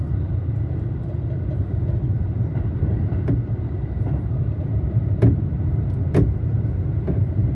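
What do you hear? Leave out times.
Electric train running along the track, heard from inside the front car: a steady low rumble with a faint whine, and now and then a sharp click.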